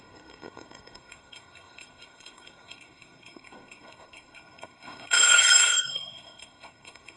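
Wind-up egg-shaped plastic kitchen timer ticking, about four ticks a second, with its bell ringing briefly about five seconds in: the set time is up, here the five minutes of simmering.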